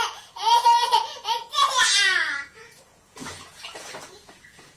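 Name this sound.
child voice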